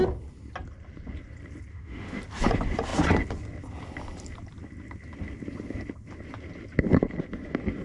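Wooden companionway hatch boards of an old sailboat being handled and lifted out, with a knock at the start, a longer scraping stretch about three seconds in, and more clunks near the end.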